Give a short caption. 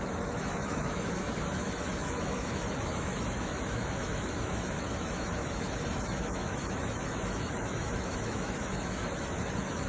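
Grain destoner running, with grain pouring steadily from its outlets: a loud, even machine noise that holds steady throughout.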